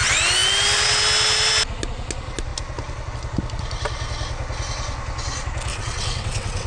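A power tool cutting wood: its whine falls in pitch, then climbs again and holds for about a second and a half before stopping abruptly. A few sharp knocks follow, over a low steady hum.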